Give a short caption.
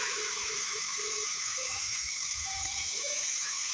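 Brazing torch flame hissing steadily while a leaking discharge-line valve joint on a package air conditioner is brazed.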